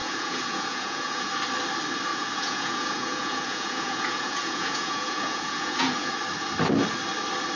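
Steady hiss of water heating in an electric rice cooker, with a small click about six seconds in and a louder knock a second later.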